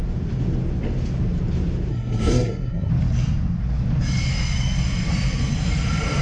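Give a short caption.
R62A subway train on the 7 line running through the tunnel: a steady rumble of wheels on rail.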